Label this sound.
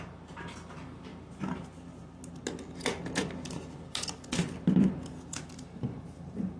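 camera handling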